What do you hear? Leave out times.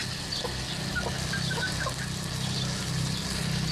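Food frying in a pan, a steady sizzle over a low hum.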